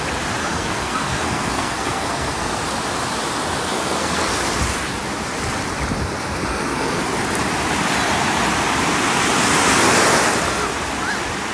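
Ocean waves breaking and surf washing up the sand in a steady rush. One wave swells to the loudest crash near the end, then eases.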